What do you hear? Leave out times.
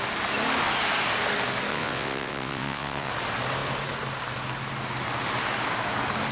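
Vehicle driving along at speed: a steady engine hum under heavy tyre and wind noise.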